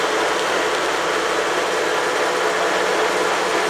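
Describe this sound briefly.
Vintage tractor engine running steadily at road speed, heard on board close to the engine.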